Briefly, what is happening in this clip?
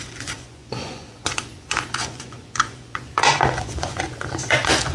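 Plastic figure parts and stand being handled and fitted together: scattered clicks, taps and scraping of hard plastic, with a few louder knocks.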